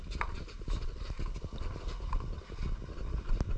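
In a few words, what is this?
footsteps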